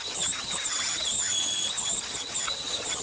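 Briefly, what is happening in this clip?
Sealey variable-speed router running in a cut, routing a recess into a board table top: a high motor whine over the hiss of the bit.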